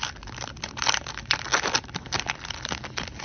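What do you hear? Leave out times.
Foil wrapper of a Pokémon Jungle booster pack being torn open and crinkled by hand.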